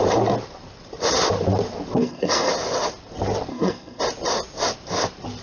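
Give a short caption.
A cut-off blue plastic barrel top being pushed and twisted down over a plastic rain barrel: repeated scraping and rubbing of plastic on plastic.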